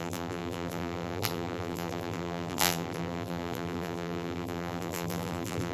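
Small plastic candy wrapper being handled and opened by hand: scattered light crinkles and clicks, with a sharp click about a second in and a brief louder crackle about two and a half seconds in, over a steady low hum.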